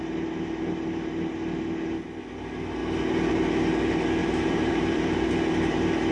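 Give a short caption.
Steady hum of an electric motor with a low, pulsing throb.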